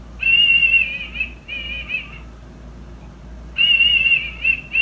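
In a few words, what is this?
whistle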